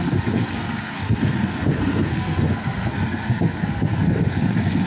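Multi-crop threshing machine running while threshing pearl millet earheads: a steady mechanical rumble crowded with irregular knocks and rattles.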